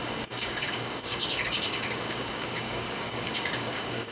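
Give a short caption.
Hummingbirds giving rapid chittering calls: quick series of high clicks and brief squeaks in repeated short bursts, some of them sharp and loud.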